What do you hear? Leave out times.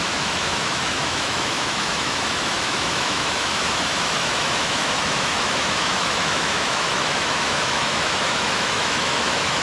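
Rushing stream water.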